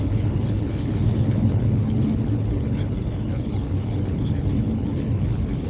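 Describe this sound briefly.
Car driving along a snow-covered road, heard from inside the cabin: a steady low rumble of tyres and engine.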